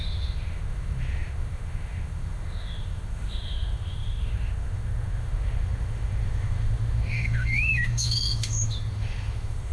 Recording of the singing birds at the Sint Petrus Cementery in The Hague. Equipment used: Tascam DR100-MKlll